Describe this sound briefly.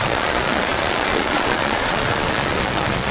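Steady rush of whitewater rapids, fast river current churning over rocks.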